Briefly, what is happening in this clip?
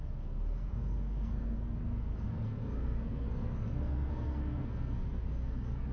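Inside a moving city bus: a steady low rumble of engine and road noise with scattered small rattles.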